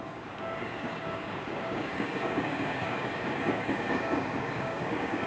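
Railway level-crossing warning bell dinging steadily about twice a second, over the running noise of a train, which swells from about one and a half seconds in.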